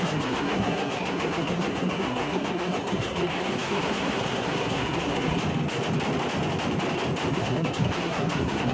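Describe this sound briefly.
Nashik dhol ensemble of dhol barrel drums, with the tasha that usually plays alongside, beaten in a dense, fast, continuous roll. It is very loud and unbroken, a rattling wall of strokes.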